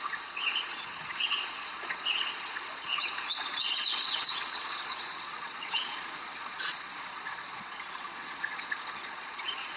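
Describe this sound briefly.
Songbirds singing.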